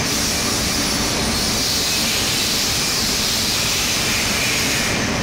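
Loud, steady industrial roar of a steel melt shop at work around the induction furnaces, a dense hiss over a low hum; the highest part of the hiss drops away about five seconds in.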